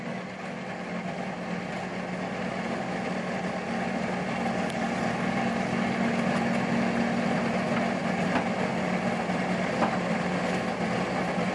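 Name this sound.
car engine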